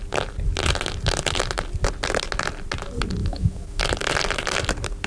Rock fall: climbing a mountain and little rocks fall, walking on gravel. OWI. Recorded with a Rode Ntg-2 dynamic microphone and Zoom H6 recorder. Post processed to deepen the sounds. Recorded in a sound booth at Open Window Institute with lots of tiny rocks.